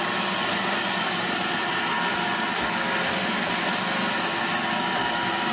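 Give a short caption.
iRobot Roomba i7 robot vacuum running with a steady whirring hum, with a few short knocks.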